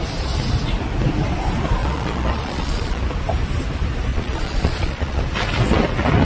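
Outdoor street ambience: a low, uneven rumble of wind on the microphone under a steady hiss. A louder rush of noise builds about five and a half seconds in.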